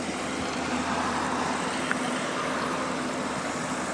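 Steady rushing noise with a low hum underneath.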